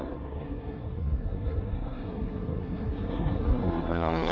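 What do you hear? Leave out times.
A formation of North American Harvard trainers flying over, their Pratt & Whitney R-1340 nine-cylinder radial engines and propellers droning together.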